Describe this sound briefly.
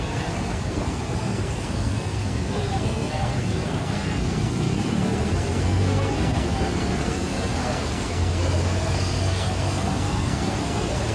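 Busy city street ambience heard while walking: people talking around and car traffic.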